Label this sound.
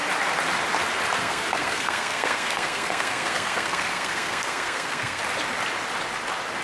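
applause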